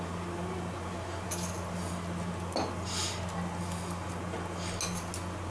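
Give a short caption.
Fingers pinching from a small ceramic bowl and sprinkling over meat.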